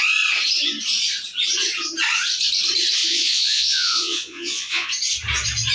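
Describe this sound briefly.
Birds calling without a break: harsh squawks over a dense, high chatter, with helmeted guineafowl among the callers.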